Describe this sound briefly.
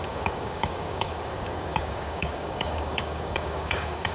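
Small hatchet taking short chopping strokes at a wooden stick held upright on a stump, shaping it into a splitting wedge.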